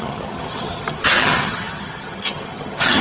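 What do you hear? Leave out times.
Empty steel stair-climbing hand truck with tri-wheel star clusters being pulled up stone steps: four clunks with a short metallic ring as the wheel clusters roll over and drop onto each step, unevenly spaced.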